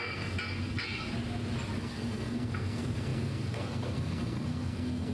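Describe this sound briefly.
Yamaha NMAX scooter's single-cylinder engine running steadily on the stand with the CVT side open, test-run with a newly fitted final-drive gear set.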